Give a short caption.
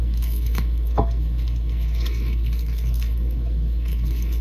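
Hands shredding a cooked chicken thigh: faint, soft squishing and tearing of the meat, with scattered small clicks, over a steady low hum.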